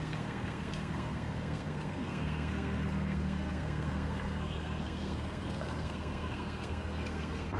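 Steady low machine hum, with a single sharp knock near the end.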